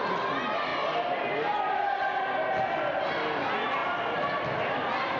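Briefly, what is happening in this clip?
A basketball bouncing on a hardwood gym floor during play, over the steady chatter of a crowd of spectators.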